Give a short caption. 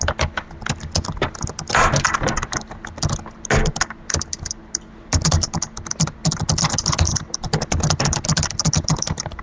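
Rapid typing on a laptop keyboard: loud runs of clicking keystrokes broken by brief pauses.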